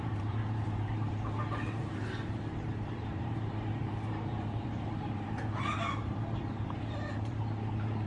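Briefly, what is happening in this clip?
A steady low hum.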